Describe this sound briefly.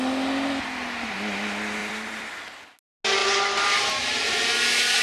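Ferrari 355 Spider's V8 through a stage-three Capristo exhaust with Fabspeed headers and high-flow catalytic converters, accelerating hard past the microphone several times. The pitch climbs through each gear and drops at the upshifts.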